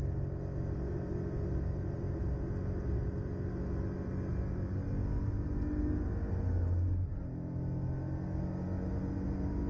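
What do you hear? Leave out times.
Air-cooled flat-six engine of a 1987 Porsche 911 Carrera 3.2 running hard under load, heard inside the cabin at track speed.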